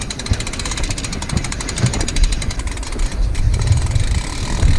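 Mountain bike ridden down a rough dirt trail: a rapid, even ticking from the rear freehub as the bike coasts, fading out about three and a half seconds in, over rattling of the bike and a low rumble of tyres and wind.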